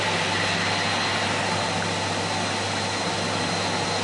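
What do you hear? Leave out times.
Hetty HET 160 bagged cylinder vacuum cleaner running steadily: a constant motor-and-airflow noise with a high whine and a low hum.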